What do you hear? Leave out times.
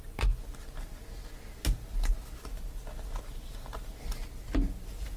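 Stiff glossy baseball trading cards handled in the hands, slid off the stack one by one and tapped square.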